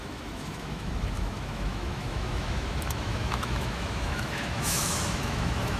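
City street traffic below, a steady low rumble mixed with the rush of rain. About four and a half seconds in there is a brief high hiss.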